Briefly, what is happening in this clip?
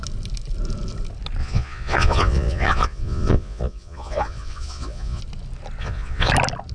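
Water sloshing and gurgling around a camera in the sea as a snorkeling diver swims.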